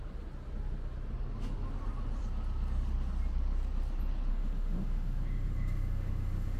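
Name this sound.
traffic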